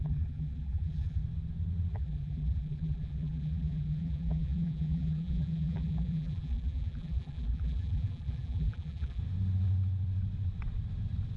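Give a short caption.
Car driving on a paved highway, heard from inside the cabin: a steady low drone of engine and tyre noise, with a faint engine hum that comes and goes.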